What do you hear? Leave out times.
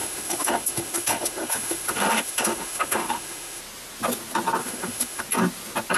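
Light, irregular metallic clicks and taps of plumbing fittings being handled: a braided flexible hose is threaded onto a brass tee on the toilet's supply valve and tightened with a spanner.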